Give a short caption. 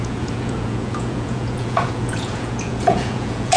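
A few light clacks of plastic toy cups and buckets knocking in a toy water table.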